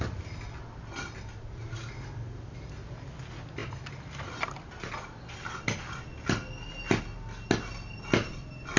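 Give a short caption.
Hand plastering.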